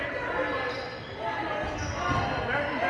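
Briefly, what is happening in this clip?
Rubber dodgeballs bouncing and thudding on a wooden gym floor, echoing in a large hall, with players' voices throughout.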